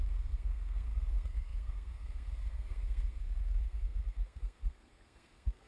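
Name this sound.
wind noise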